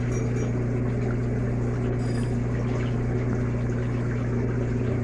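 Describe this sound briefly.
Steady low hum of an aquarium pump with water bubbling from an air line.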